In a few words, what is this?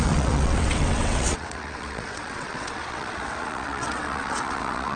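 road traffic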